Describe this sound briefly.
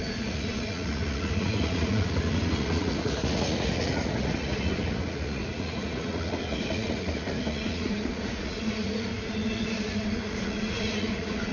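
Norfolk Southern coal train's steel coal cars rolling past close by: steady, continuous wheel-on-rail noise from car after car, with a constant hum running through it.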